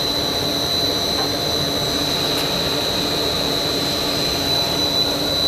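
High-speed blown film extrusion machine running: its air blower and motors make a steady rushing hum with a constant high whine over it.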